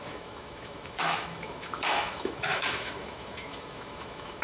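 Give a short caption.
Eating utensils clinking and tapping against ceramic bowls: a quiet start.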